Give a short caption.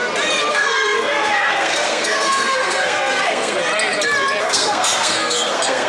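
A basketball being dribbled on a hardwood gym floor, with a steady din of many voices from the crowd in the stands.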